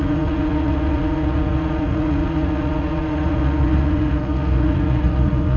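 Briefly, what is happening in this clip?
RC motor glider's electric motor and propeller running steadily at climb power, a steady whine with a rush of wind over the airframe-mounted microphone.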